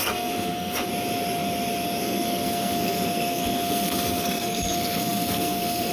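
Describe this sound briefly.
Shark Navigator upright vacuum running with a steady whine over the rush of airflow.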